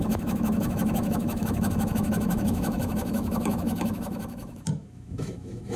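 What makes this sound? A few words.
hand saw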